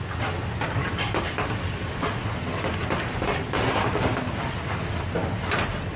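Metal ladles and spoons clinking and scraping in aluminium frying pans of curry on a commercial gas range, over a steady low roar from the busy kitchen, with a louder clank about five and a half seconds in.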